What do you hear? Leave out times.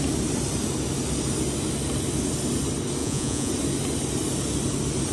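Spray gun hissing steadily as compressed air atomises a coat of off-white paint onto a motorcycle fuel tank.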